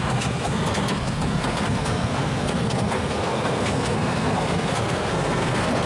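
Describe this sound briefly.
7¼ inch gauge miniature railway train under way, heard from a passenger car behind its diesel locomotive: the engine runs steadily and the carriages click and rattle on the track.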